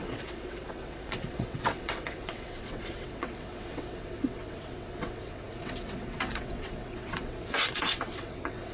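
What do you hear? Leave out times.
Irregular clicks, taps and small rattles of hands working at the back of a radio cabinet, hooking up a signal generator lead.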